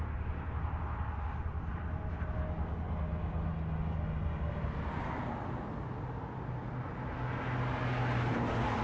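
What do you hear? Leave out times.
Interstate highway traffic heard from the roadside: a steady hum of distant vehicles.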